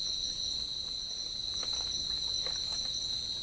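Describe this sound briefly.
Steady chorus of crickets and other insects chirping, several high-pitched trills layered together without a break.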